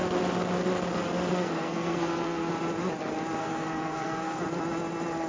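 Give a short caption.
Racing kart engine heard from on board at speed.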